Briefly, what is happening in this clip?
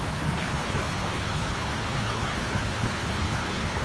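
Muddy flash-flood debris flow rushing down a creek channel and over gravel bars: a steady, even rushing noise of churning water.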